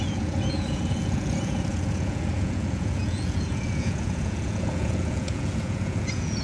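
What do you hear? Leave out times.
Steady low rumble of city traffic.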